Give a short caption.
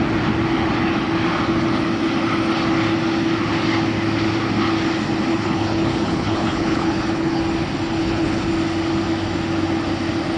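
Bombardier Dash 8 Q400 turboprop airliner on landing approach.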